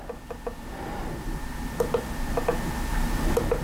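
Push-buttons on a ProtoThrottle handheld model-railroad throttle clicking, mostly in quick pairs, several times over, as the locomotive address digits are stepped, over a low background rumble.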